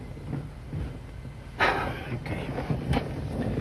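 A person's short audible breath about two seconds in, against low background noise.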